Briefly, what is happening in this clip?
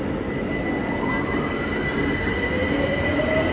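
London Underground Victoria line 2009 Stock train pulling out of the platform: its traction motor whine rises steadily in pitch as it accelerates, over the rumble of wheels on rail.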